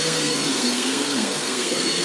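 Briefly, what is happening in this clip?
Bissell CleanView OnePass upright vacuum cleaner running steadily as it is pushed over carpet: a constant rush of motor and airflow with a thin high whine.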